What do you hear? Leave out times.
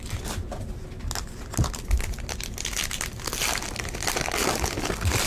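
Panini Prizm baseball card packs and cards being handled.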